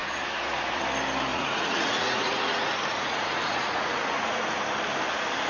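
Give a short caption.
Trolleybuses and street traffic: a steady electric drive hum whose tones shift in pitch, over tyre and road noise.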